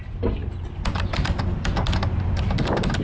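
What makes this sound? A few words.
clicks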